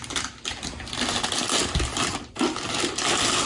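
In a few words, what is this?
plastic bag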